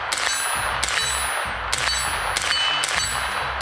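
Colt 9mm AR-15 carbine firing six unsuppressed semi-automatic shots at an uneven pace, about one every half to one second. Each shot is followed by a ringing metallic clang, as of a struck steel target.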